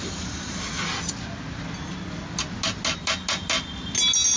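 Steel striking steel during gas-welding work on a motorcycle silencer: a quick run of about six sharp metallic taps midway through, then a few ringing metallic clinks, over a steady background noise.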